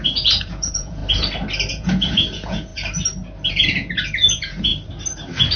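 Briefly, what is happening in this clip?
Several small caged finches chirping, with many short, high calls overlapping and scattered throughout.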